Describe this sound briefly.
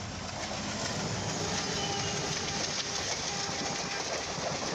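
Express passenger train passing at high speed.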